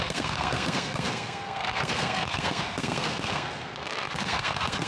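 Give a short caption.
Dense fireworks barrage.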